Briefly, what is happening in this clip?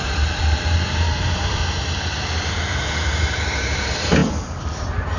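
Electric water pump of a water-tank weight machine running steadily with a whine over a low hum, draining water from the tank to lower the resistance.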